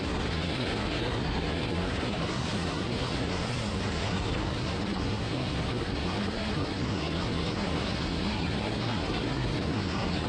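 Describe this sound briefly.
Steady wind noise on the microphone of a camera mounted on the hood of a moving Honda S2000, with road noise from the car underneath, covering most other sound.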